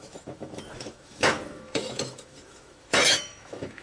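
Steel pieces clanking against a steel welding table: two loud metallic clanks with a ringing tail, about one and a half seconds in and again near three seconds, between lighter clinks.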